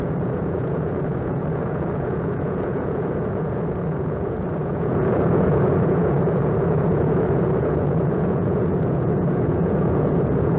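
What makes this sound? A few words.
lava eruption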